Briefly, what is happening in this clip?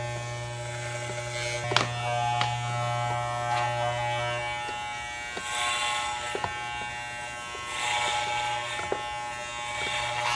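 Corded electric hair clippers with a guard comb buzzing steadily as they are pushed through thick hair, with short rustling passages and a few clicks along the way.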